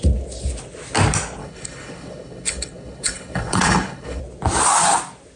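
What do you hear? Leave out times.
Small craft scissors snipping yarn and being put down on a tabletop: a few sharp clicks.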